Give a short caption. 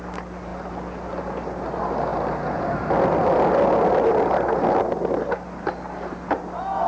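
On-camera sound of old VHS skate footage: indistinct voices of people at the spot and sharp clacks of skateboards, over a steady electrical hum from the tape.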